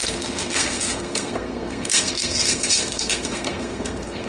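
Dry papery rustling and crinkling as an onion is picked up and handled, in short irregular scratchy bursts, with a sharper knock about two seconds in, over a faint steady hum.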